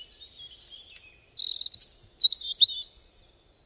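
Birdsong: a series of high chirps and whistled notes with a fast trill, from more than one call, growing busier toward the middle and fading near the end.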